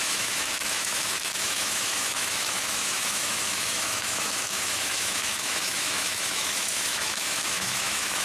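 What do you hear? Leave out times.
Pork pieces sizzling steadily as they brown in hot fat in a frying pan, with a few sharp clicks here and there.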